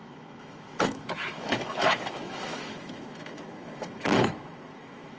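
A door being worked: a run of sharp clicks and knocks as it is handled and opened, then shut with one loud thump about three seconds later.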